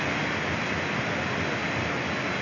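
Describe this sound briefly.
Steady rushing roar of a flash flood in heavy rain: floodwater pouring through and torrential rain falling, with no single event standing out.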